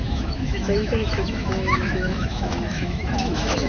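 Low murmur of people talking in the background, with a short rising chirp about two seconds in and a cluster of faint clicks near the end.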